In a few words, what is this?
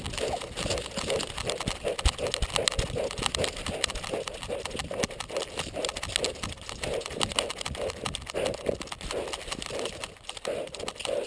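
dog panting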